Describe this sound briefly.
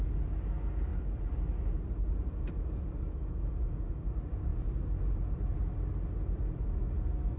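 Car driving along a road: a steady low rumble of engine and tyres.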